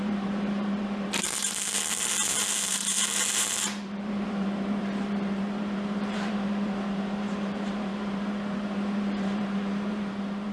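MIG welder arc crackling in one short burst of about two and a half seconds, a tack or short weld on the steel trolley, which stops abruptly. A steady electrical hum sounds throughout.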